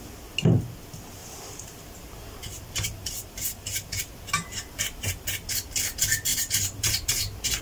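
Bristles of a brush scrubbing a circuit board, a quick run of short scratchy strokes, about four a second, starting about two and a half seconds in. Before it comes a single knock about half a second in.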